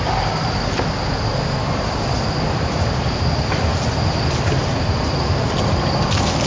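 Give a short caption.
Forest insects keeping up a steady high-pitched hum.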